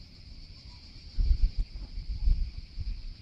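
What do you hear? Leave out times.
Steady high-pitched drone of cicadas, a continuous shrill buzz.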